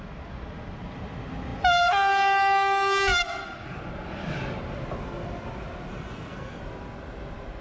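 A red DB locomotive running through the station sounds one steady horn blast of about a second and a half, a lower note joining just after it starts. The blast rides over the rumble of the locomotive passing close by, which goes on after the horn stops.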